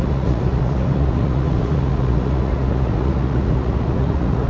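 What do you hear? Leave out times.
Engine running steadily with a low, even drone.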